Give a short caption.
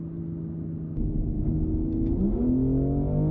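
BMW M2 Competition's 3.0-litre twin-turbo inline-six heard from inside the cabin under way.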